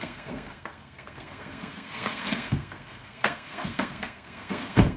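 Handling noise from a cardboard meal-kit box and its plastic-wrapped contents being rummaged through: rustling packaging and a run of irregular knocks, with a louder thump near the end.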